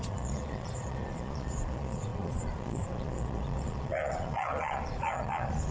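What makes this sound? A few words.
dog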